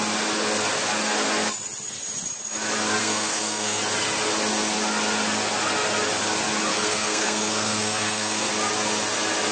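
Glass edge-polishing machine running with a steady electric-motor hum and a low drone. About one and a half seconds in there is a brief, louder burst of noise lasting about a second.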